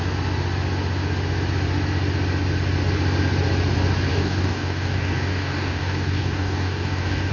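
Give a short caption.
Homemade bandsaw sawmill running steadily, its motor giving a constant loud drone.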